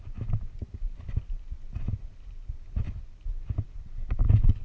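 Irregular low thumps and knocks close to the camera, a few every second, with the heaviest near the end: footsteps along a concrete canal wall and the knocking of handled fishing gear.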